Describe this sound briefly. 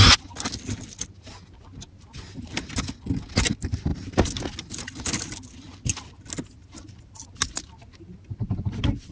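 Small clicks, rustles and scrapes of wiring and a hand tool being handled at an air conditioner's electrical control panel.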